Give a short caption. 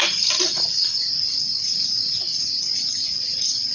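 Hammer tapping a chisel into green bamboo poles to cut holes, in runs of quick, light strikes with short pauses between. A steady high insect drone runs underneath.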